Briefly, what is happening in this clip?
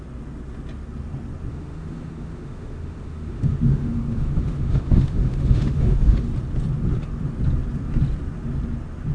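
Acura RSX driving, heard from inside the cabin: a steady low rumble of engine and road noise that swells and eases with speed.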